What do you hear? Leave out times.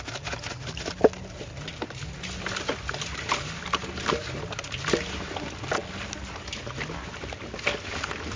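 Wet raw beef intestines squelching and splashing in an aluminium basin as several people wash and knead them by hand.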